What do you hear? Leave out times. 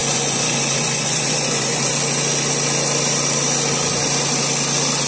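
Woodland Mills HM122 portable bandsaw mill running steadily on its 7 hp Kohler engine, the band blade sawing lengthwise through a sycamore slab.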